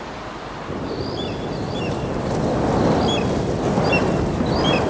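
A rushing, wind-like noise of air that swells about a second in and stays up, with short high bird chirps repeating over it.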